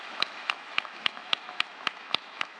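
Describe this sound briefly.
Audience applauding.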